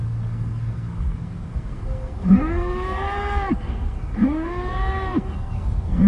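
A cow mooing three times, about two seconds apart: long, drawn-out moos that rise sharply at the start, hold one pitch, then break off.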